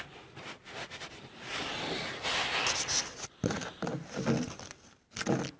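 Irregular rustling and scraping noises that start and stop in short spells, with a few brief breaks.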